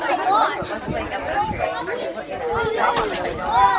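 Children's voices chattering and calling out, overlapping, with no clear words.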